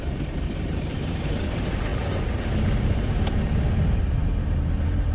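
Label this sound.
car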